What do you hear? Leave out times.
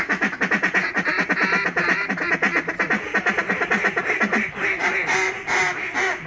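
Duck calls blown hard by hunters.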